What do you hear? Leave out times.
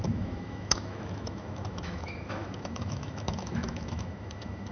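Typing on a laptop keyboard: a faint run of light, irregular key clicks.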